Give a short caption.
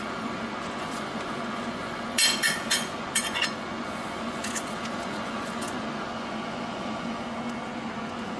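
A kitchen appliance hums steadily with a fan-like drone. Over it come a few light clinks of a utensil on a ceramic plate.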